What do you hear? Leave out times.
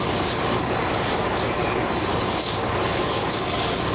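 Steady rushing hiss from the steam locomotive No. 9351 standing in steam as it is turned.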